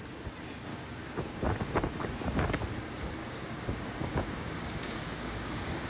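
Wind buffeting the microphone on a moving open tuk-tuk, over its engine and road rumble. A few short knocks or rattles come about two seconds in and again later.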